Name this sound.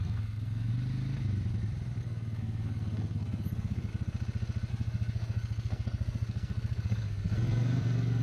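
ATV engine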